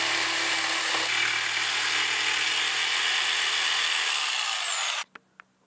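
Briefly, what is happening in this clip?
Corded DeWalt jigsaw sawing a rounded corner into a plywood tabletop.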